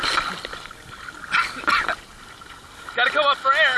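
Pool water splashing as children thrash and jump in, heard from a camera at the water's surface; near the end a child's voice calls out in a wavering shout.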